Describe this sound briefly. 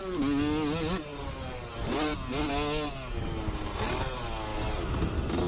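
2003 Yamaha YZ125's single-cylinder two-stroke engine being ridden hard, revving up and down again and again through the throttle and gears.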